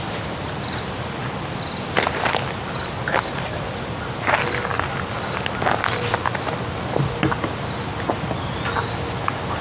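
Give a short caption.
Steady high-pitched insect chorus.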